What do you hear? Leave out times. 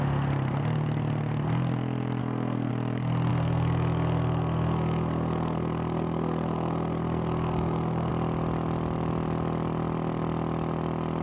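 2021 Husqvarna 701 supermoto's single-cylinder engine running through a Wings aftermarket exhaust, cruising at road speed on steady throttle.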